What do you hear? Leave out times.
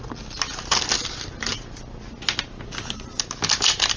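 Foil wrappers of 2017 Panini Playoff football card packs being torn open and crinkled by hand, in repeated spells of tearing and rustling with short pauses between packs.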